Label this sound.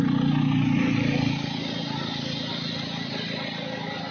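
road traffic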